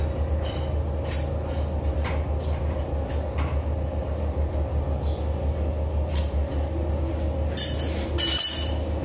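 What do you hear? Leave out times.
Scattered clicks and clinks of a hand tool and pipe fittings being handled at a shower water heater.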